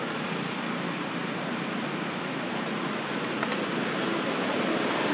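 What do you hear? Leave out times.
Steady outdoor background noise with a constant thin high whine over it.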